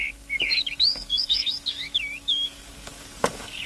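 Small birds chirping: a quick run of short, high chirps through the first two and a half seconds, then a single footstep near the end.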